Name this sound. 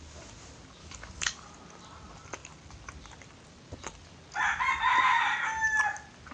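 rooster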